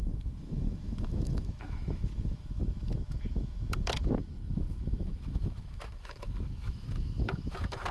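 Handling noise from a Traxxas Bandit RC buggy being picked up and its body shell taken off, with a few sharp clicks and a short rattle partway through, over a constant low rumble of wind on the microphone.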